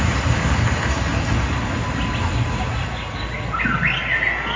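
Arena crowd noise: a steady, dense din of many voices with a low rumble, easing slightly about three seconds in. Near the end, high voices rise above it.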